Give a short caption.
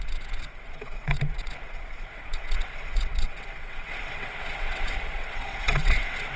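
Downhill mountain bike rolling fast over a dirt and gravel trail: tyre noise and drivetrain rattle under steady wind rush on the microphone.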